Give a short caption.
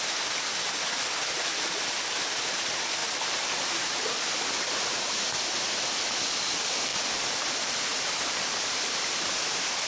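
Water of a shallow creek running over flat rock ledges: a steady, even rushing.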